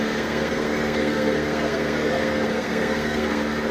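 A faint engine hum at a constant pitch, running steadily over a low, even hiss.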